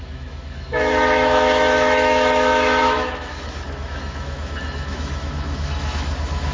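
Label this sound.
locomotive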